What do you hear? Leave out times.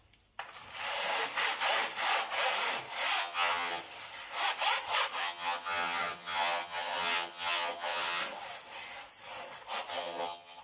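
Hand brush scrubbing a metal-mesh range-hood grease filter, rapid back-and-forth rasping strokes of bristles on the mesh.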